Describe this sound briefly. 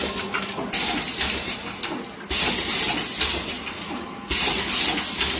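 Automatic coffee capsule filling and sealing machine running through its cycle.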